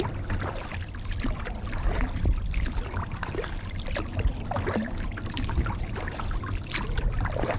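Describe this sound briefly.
Kayak paddling: water splashing and dripping off the paddle blades, many small irregular splashes and trickles.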